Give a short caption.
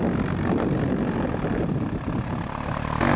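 Propeller engine of an LN-3 Seagull pusher amphibian running on a gravel strip.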